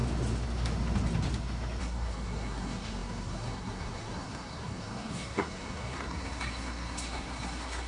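Cabin ride noise of a Van Hool AGG300 double-articulated bus under way: a steady low engine drone that eases off for a couple of seconds mid-way and then picks up again, with light interior rattles and one sharp knock about two-thirds of the way through.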